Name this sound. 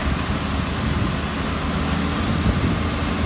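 diesel engine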